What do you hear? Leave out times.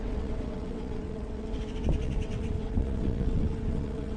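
Electric bike's hub motor whining at a steady pitch while riding, over a low rumble of wind on the microphone and road noise.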